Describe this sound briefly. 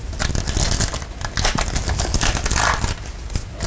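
Foil wrapper of a baseball card pack being torn open and crinkled.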